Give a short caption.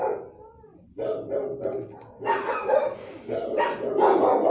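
Dogs barking in a shelter kennel, nearly without pause.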